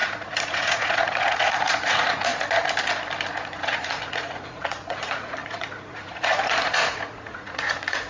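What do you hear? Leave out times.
Plastic clockwork toy tractor being handled and turned over in the hands, giving a dense run of small clicks and rattles.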